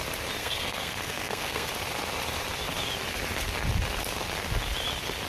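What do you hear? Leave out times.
Steady heavy rain falling on flooded paddy fields, with a few low thumps in places.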